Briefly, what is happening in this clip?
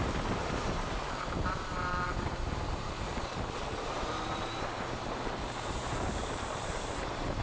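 Inline-four sport motorcycle engine running on the move, its pitch climbing as it accelerates and falling back between gears, under a constant rush of wind over the on-board camera.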